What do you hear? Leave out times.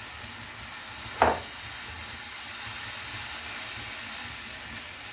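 Oats chilla batter sizzling steadily in hot ghee on a nonstick tawa while it is spread with a ladle.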